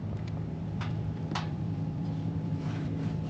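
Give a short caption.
A low steady hum with a few sharp clicks and taps from a hand handling the car's rear bodywork and diffuser.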